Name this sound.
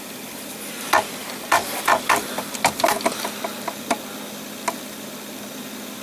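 clicks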